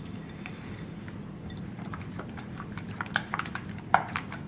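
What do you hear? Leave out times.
Silicone spatula stirring and scraping thick chocolate batter in a glass bowl, with clicks and scrapes against the glass that come in clusters.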